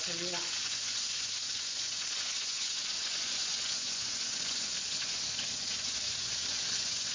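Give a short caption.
Whole snakehead fish sizzling in hot oil on a flat griddle pan over a gas flame: a steady frying hiss.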